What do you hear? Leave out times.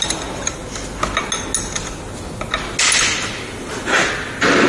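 Metal hand tools clinking, scraping and knocking at irregular moments as a puller is fitted with spanners to the shaft end of a Tesla Model S drive motor, to draw out its rotor.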